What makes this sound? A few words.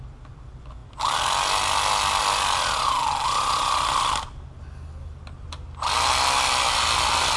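power tool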